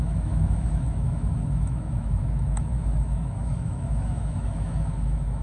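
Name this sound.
background rumble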